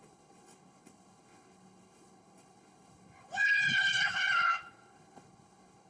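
A young child's high-pitched squeal: one loud call of a little over a second, starting about three and a half seconds in and dropping slightly in pitch at its end.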